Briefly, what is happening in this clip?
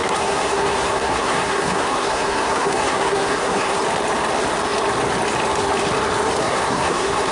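Bicycle riding along a paved path.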